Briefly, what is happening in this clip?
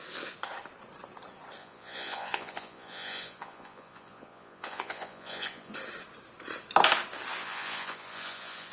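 A person eating instant noodles.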